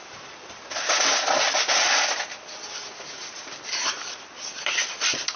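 Two homemade plywood wheels being picked up and handled: a scraping rustle about half a second in that lasts about a second, then a few light knocks.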